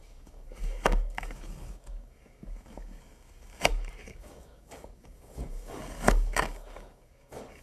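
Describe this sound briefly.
Kinetic sand being pressed and cut by hand with plastic molds and tools on a table: irregular scraping and crunching, with scattered sharp taps and low thumps on the tabletop.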